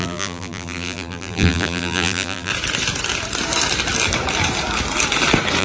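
Fireworks going off in a street: sharp bangs about one and a half seconds in, a weaker one shortly after, and another near the end, over a constant din of voices.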